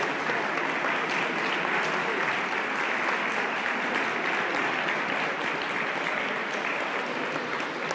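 Audience applauding, many hands clapping steadily, easing off a little near the end.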